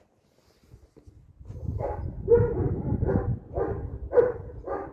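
A dog barking repeatedly, about two barks a second, starting a little under two seconds in.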